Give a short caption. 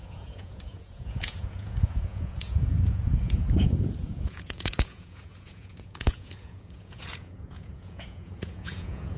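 Dry sticks and brush snapping, crackling and rustling as they are handled, in a string of sharp snaps and crunches.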